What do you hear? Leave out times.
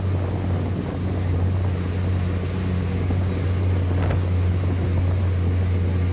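A vehicle's engine running with a steady low drone while driving, with wind buffeting the microphone.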